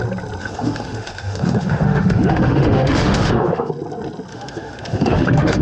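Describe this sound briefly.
Scuba diver breathing through a regulator underwater.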